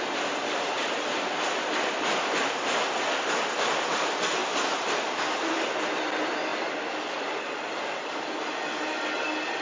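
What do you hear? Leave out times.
Autorack cars of a freight train rolling past close by: a steady dense rumble of steel wheels on rail.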